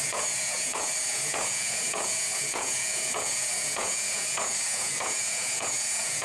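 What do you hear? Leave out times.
Small quadruped robot trotting on a tabletop.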